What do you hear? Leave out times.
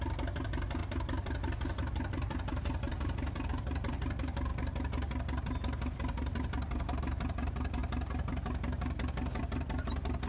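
Engine of a vintage Holt crawler tractor running steadily, with an even, rapid firing beat.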